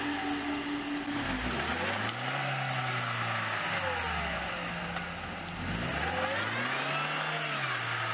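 Chevrolet Niva's engine revving up and falling back twice, about four seconds apart, as the car strains to climb out of a deep mud rut.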